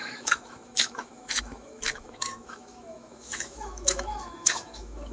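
Close-miked chewing of a mouthful of rice and goat-head curry, with a string of irregular wet mouth clicks and lip smacks.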